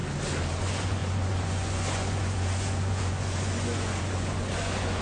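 Tour boat under way at speed through choppy sea: the steady low drone of its engine under the rush of water breaking along the hull, with the spray surging every second or so.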